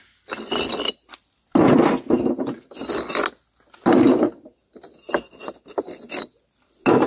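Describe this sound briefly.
Hollow clay bricks knocking and clinking as they are set one by one into a metal wheelbarrow.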